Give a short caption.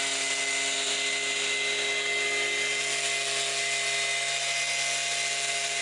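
Stihl handheld leaf blower running steadily, its engine note and fan whine unchanging, with a high steady whine above the engine sound. The blower has a spray nozzle on its outlet fed from a backpack sprayer, so it is blowing a liquid mist.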